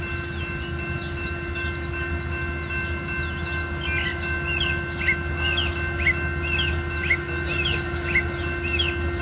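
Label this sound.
diesel locomotive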